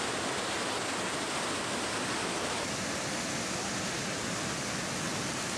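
Waterfall, a steady rush of falling water; the sound shifts slightly about halfway through.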